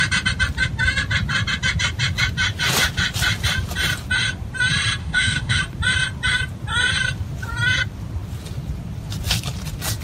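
Junglefowl (wild chicken) clucking: a fast run of short calls, about five a second, easing to two or three a second and stopping about seven and a half seconds in. A few sharp clicks come near the end.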